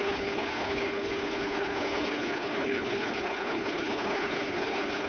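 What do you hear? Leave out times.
Ellis 1600 horizontal band saw running without a workpiece: its electric motor and blade drive give a steady mechanical hum and whir.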